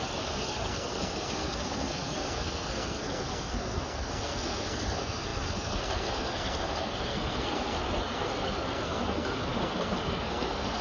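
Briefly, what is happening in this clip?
Fast-flowing floodwater from heavy rain rushing in a turbulent torrent: a steady, unbroken rush of water.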